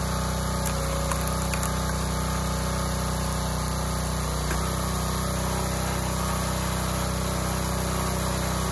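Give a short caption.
Small gasoline engine of a hydraulic log splitter running steadily.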